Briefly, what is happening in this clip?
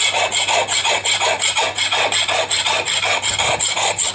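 Hand file rasping on the steel blade of a 12-inch Taksali kirpan clamped in a bench vice, in quick, continuous back-and-forth strokes.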